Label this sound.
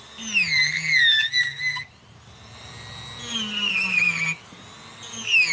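rotary tool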